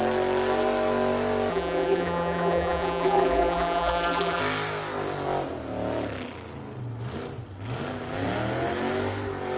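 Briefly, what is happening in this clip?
Car engine held at high revs while the car spins its tyres in loose dirt.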